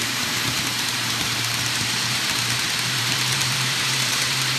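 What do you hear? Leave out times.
N scale model trains running on track: small electric locomotive motors hum steadily over the hiss and rattle of wheels on the rails.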